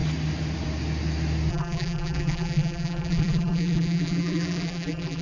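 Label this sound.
vehicle engine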